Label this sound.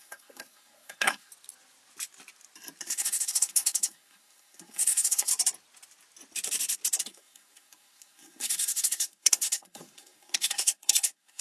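cordless drill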